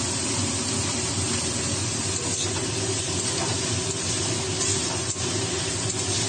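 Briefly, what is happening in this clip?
Chopped onions sizzling steadily in hot oil in a kadai, stirred with a steel spatula that clicks and scrapes against the pan now and then.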